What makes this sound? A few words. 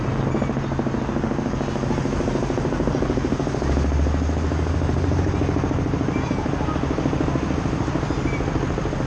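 engine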